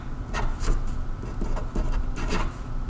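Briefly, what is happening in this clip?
Sharpie marker writing on paper: short scratching strokes as letters and circles are drawn.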